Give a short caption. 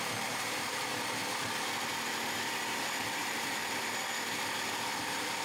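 Electric jigsaw, mounted upside down under a jigsaw table, running steadily as its blade cuts through a thick wooden block.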